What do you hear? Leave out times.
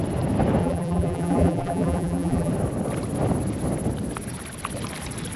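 Wind buffeting the microphone.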